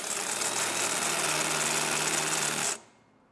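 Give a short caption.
Power drill spinning a stepped bit as it bores a pilot hole out to size in the metal door of a pellet grill.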